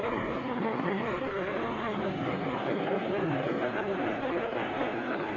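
Steady background chatter of an exhibition crowd, mixed with the running rattle of a tinplate O gauge model train as it passes close by on the track.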